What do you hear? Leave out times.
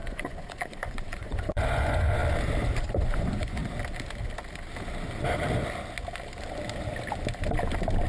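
Underwater ambience heard through a camera's waterproof housing: a low rumble of moving water with scattered sharp clicks and knocks.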